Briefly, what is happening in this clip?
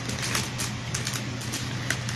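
Hard plastic toy parts clicking and rattling as hands handle and fit them. The clicks are irregular.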